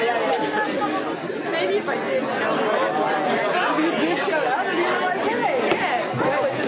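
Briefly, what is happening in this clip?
Crowd chatter: many people talking at once, a steady mix of overlapping voices with no one voice standing out.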